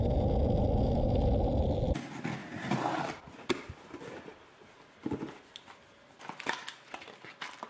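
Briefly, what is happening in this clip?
Loud, steady rumbling and scraping noise from movement outdoors on a paved path.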